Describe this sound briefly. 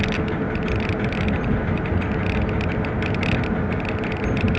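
Cab of a class 750 diesel-electric locomotive hauling a freight train: the diesel engine runs steadily with a constant hum, over wheel and rail noise and scattered clicks and rattles.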